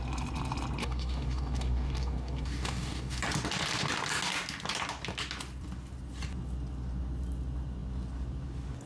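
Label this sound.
gas stove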